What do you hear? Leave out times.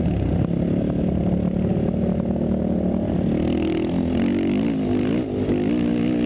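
450-class sport quad engines, a Honda 450 among them, idling close by with a few brief revs.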